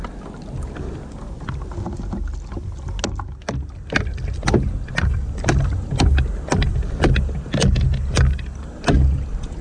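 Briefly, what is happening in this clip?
Low rumble of water sloshing against a kayak's hull and outrigger floats.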